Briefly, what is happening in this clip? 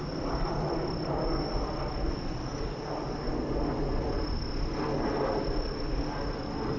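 Crickets singing: one continuous high-pitched trill that never breaks.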